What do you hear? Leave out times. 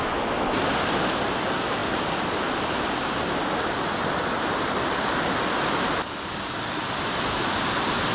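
Rushing mountain river, fast white water pouring over boulders in a steady roar.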